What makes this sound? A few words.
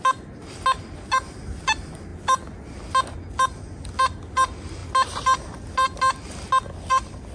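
metal detector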